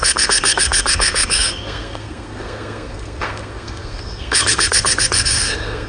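A person calling a cat with rapid hissing 'pspsps' sounds, in two quick runs, the second starting about four seconds in.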